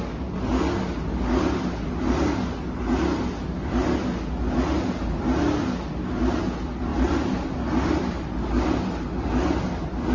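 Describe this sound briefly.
Racing car engines running in a pit lane, cars idling and pulling away, with an even repeating pulse in the sound.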